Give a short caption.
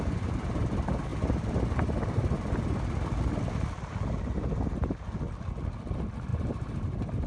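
Wind buffeting the microphone of a moving bike, a heavy, steady low rumble mixed with road noise.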